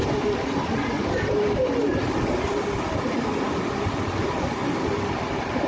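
Domestic pigeons cooing: low, wavering coos that come and go over a steady low background rumble.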